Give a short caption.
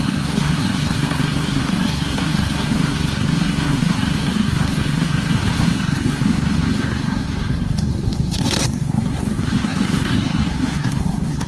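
Small outboard motor on a scratch boat running steadily as it drives the boat across ice.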